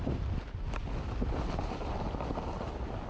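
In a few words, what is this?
skis on snow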